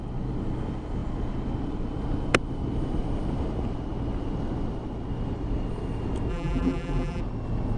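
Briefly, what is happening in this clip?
Motorcycle running at road speed while being ridden: a steady low engine hum under constant wind and road noise, with a few sharp clicks.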